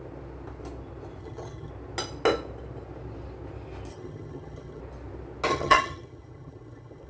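Kitchen containers and utensils clinking as they are handled: two quick pairs of sharp clinks, about one and a half seconds in and again about five and a half seconds in, with a few lighter ticks between.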